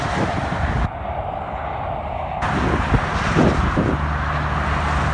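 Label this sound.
truck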